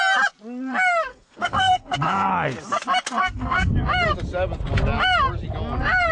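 Canada goose honks and clucks in quick succession, about two short arching calls a second, with one longer, lower honk about two seconds in. A low rumble runs underneath from about halfway.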